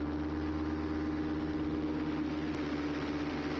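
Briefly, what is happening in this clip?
Fly Products Atom 80 paramotor's two-stroke engine running at a steady throttle, its pitch stepping abruptly to a new steady note a few times.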